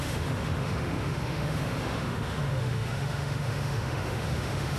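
Street traffic noise: a steady low rumble of passing motor vehicles.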